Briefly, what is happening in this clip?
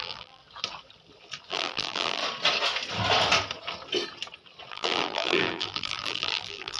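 Steel spoon stirring pieces of chicken and spice powder in a large aluminium pot, scraping and clinking against the metal.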